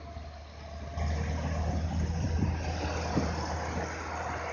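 Diesel engine of a PQRS track-relaying gantry running steadily as the gantry travels with a lifted panel of concrete sleepers. The engine gets louder about a second in.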